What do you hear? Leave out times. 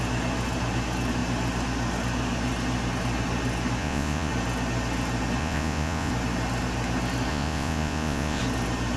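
Steady low machine hum, like a fan or air-conditioning unit running, unchanging in level throughout.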